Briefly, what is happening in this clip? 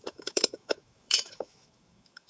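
Short metallic clicks and clinks as fuel injectors and their retaining clips are worked off the fuel rail with a screwdriver.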